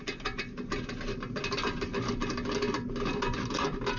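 Quarter-inch nut driver backing small screws out of a sheet-metal plate: a steady run of rapid small metallic clicks and ticks.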